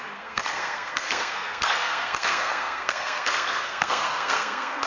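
Speed-ball rally: rackets striking the ball tethered to the pole in quick alternation, a sharp tap roughly every half-second, about nine hits in all, echoing in a large hall.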